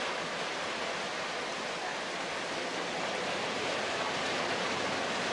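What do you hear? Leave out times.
Heavy rain falling, a steady hiss.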